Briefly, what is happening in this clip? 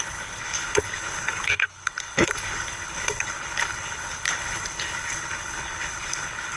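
Underwater GoPro housing on a weighted trolling rig.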